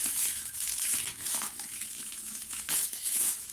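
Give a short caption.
Clear plastic film wrapping crinkling and rustling as it is picked at and pulled away by hand, in irregular bursts.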